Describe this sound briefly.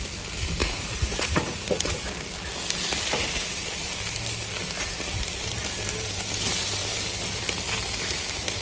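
Food sizzling as it fries in hot oil in a pan, a steady hiss with a few sharp clicks scattered through it.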